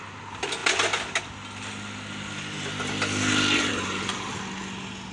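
A motor vehicle passing on the road, its engine swelling to a peak about three and a half seconds in and then fading away. Just before it, about a second in, comes a quick cluster of sharp clicks and knocks.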